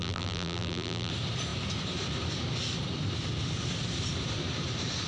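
Container wagons of a freight train rolling past close by: steady noise of the wheels running on the rails.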